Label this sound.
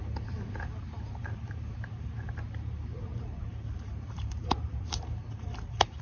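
slime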